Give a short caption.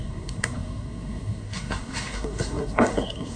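Thick pandan batter poured from a bowl into a paper-lined round metal cake tin.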